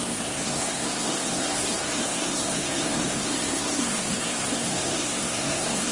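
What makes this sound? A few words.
running water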